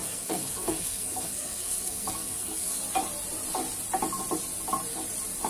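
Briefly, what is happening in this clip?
Spatula stirring and scraping sautéed vegetables around a non-stick pan in irregular taps and scrapes, over a faint steady sizzle from the hot oil.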